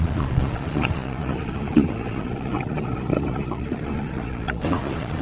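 Storm wind rumbling over the microphone, with scattered light ticks and one sharper tap about one and a half seconds in.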